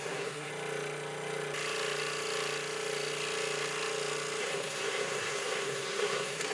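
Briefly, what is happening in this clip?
Ryobi SC160 scroll saw running, its blade cutting a small piece of wood with a steady hum.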